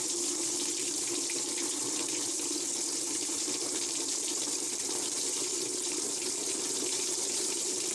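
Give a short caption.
Consul CWB09AB top-load washing machine filling its empty basket: water sprays in from a jet on each side of the basket, a steady rushing splash of water into the tub.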